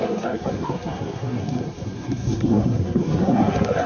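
Indistinct voices of people talking, with wind buffeting the microphone, which gets louder a little past halfway.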